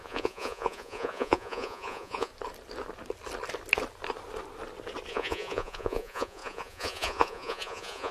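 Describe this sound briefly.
Close-miked eating of a thick burger with a toasted bun: bites and chewing, full of quick crisp crunches and crackles.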